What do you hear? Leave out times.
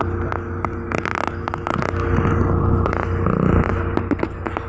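Inside a MAZ-107 city bus standing with its engine idling: a steady low hum, with irregular sharp clicks and knocks throughout.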